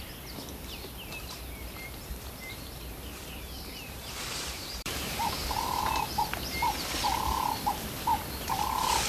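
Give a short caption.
Wild birds calling: many small birds chirping and twittering throughout.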